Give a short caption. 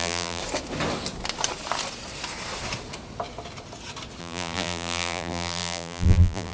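Joist flashing tape being laid on wooden deck joists: the tape is unrolled, peeled from its paper backing and rubbed and scraped down onto the wood by hand.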